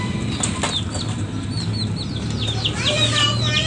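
Chicks cheeping: short falling peeps, several a second. A light knock comes about a second in, and the chirping grows louder and busier near the end.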